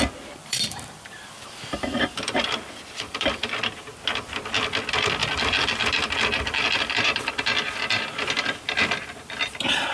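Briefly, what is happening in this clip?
Pipe wrench working threaded black iron gas pipe fittings: metal-on-metal clicking and scraping as the wrench jaws grip, slip and are reset on the pipe, and the threaded joint is turned tight.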